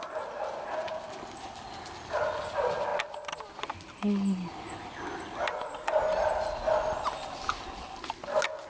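Dogs whining and yapping, with three sharp clicks about three seconds apart.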